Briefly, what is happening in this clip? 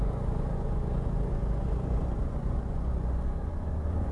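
Motorcycle running at a steady cruising speed on the road, its engine sound mixed with a low rumble of wind and road noise.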